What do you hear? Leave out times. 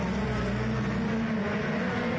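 Several dirt-track speedway race cars running laps together, a continuous engine drone whose pitch keeps rising and falling as the cars go round the oval.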